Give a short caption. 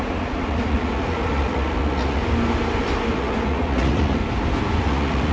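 Running noise of a Seibu 2000 series electric train heard inside the car above the line breaker: a steady rumble of wheels on rail with a constant motor hum, and a few faint clicks.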